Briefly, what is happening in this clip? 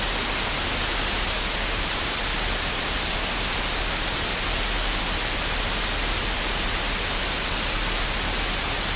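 A steady, even hiss with no change in level.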